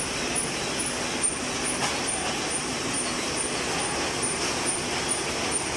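Paper roll-to-sheet cutting machine running steadily, a continuous machinery noise with a faint high tick repeating about twice a second.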